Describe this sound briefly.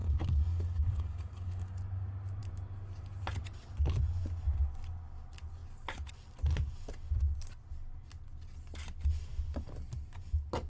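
Trading cards and card packaging being handled: scattered clicks, taps and light rustles over a low steady hum.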